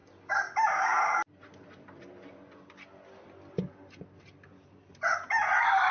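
Rooster crowing twice: the first crow cuts off suddenly after about a second, and the second, about five seconds in, runs for about two seconds and falls in pitch at its end. A single soft knock comes between them.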